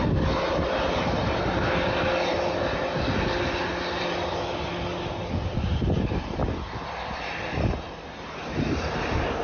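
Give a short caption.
Jet engines of a Boeing 737 airliner running at power on its takeoff roll, a steady roar with a faint whine. Gusts of strong wind buffet the microphone with low rumbles throughout.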